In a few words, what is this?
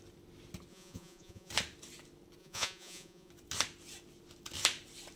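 spoon and jar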